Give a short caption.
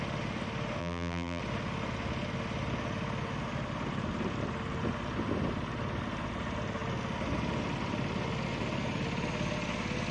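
Motorboat engine running steadily at a constant speed, a continuous low drone.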